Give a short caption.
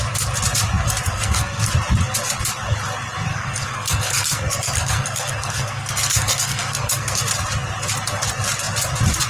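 QiYi 5x5 speedcube being turned fast: a continuous irregular stream of plastic clicks and clacks as its layers are twisted.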